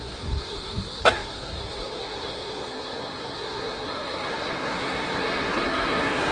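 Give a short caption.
A heavy lorry approaching along the road.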